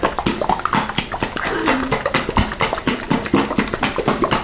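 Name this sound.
jar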